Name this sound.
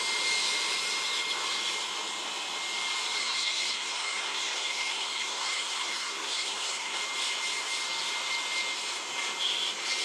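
air blower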